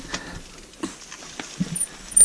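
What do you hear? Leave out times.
Hardtail mountain bike, a Specialized Rockhopper, rolling down a rough dirt trail.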